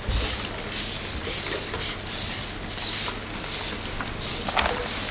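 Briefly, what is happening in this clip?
Hand-held spray bottles misting blue colouring onto a large sheet of paper.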